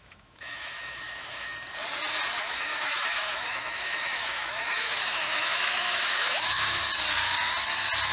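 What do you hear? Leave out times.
Small electric polisher running with its pad on motorcycle paint, a steady hiss.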